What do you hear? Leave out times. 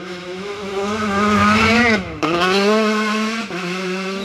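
Rally cars at full throttle on a gravel stage, passing one after another. Each engine revs up, drops at a gear change and climbs again.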